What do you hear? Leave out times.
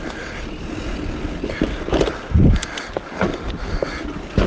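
Mountain bike riding down a dirt forest trail: tyres rolling over dirt with rattling clicks and knocks from the bike over bumps, and recurring low rumbles from wind on the camera microphone.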